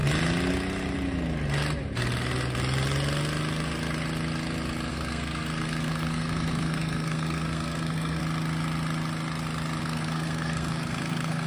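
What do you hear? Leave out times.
Wards farm tractor engine pulling a sled of concrete blocks.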